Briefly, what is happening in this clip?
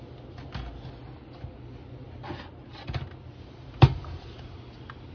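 Hard plastic clicks and knocks from a laptop cooling pad being handled and adjusted.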